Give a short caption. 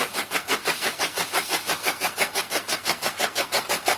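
Electric-motor-driven chaff cutter chopping green fodder stalks as they are fed in, a fast, even clatter of blade strokes that never stops.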